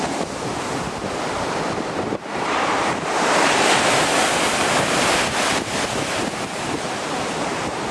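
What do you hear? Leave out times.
Heavy hurricane surf breaking and rushing in, mixed with strong wind buffeting the microphone. It is a continuous roar of noise that surges louder several times as the waves break.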